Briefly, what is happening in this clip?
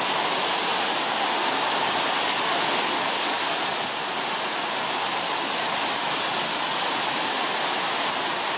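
Steady, even rushing of sea water, with no separate breaking waves standing out.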